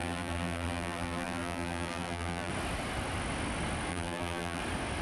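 Waterfall in a rock canyon rushing steadily, an even noise with no separate events.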